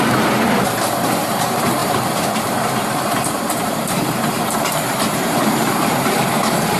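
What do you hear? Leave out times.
Hornby Railroad GWR 101 class OO gauge model tank locomotive running along the track with a short train of wagons: a steady motor whirr and wheels rolling over the rail.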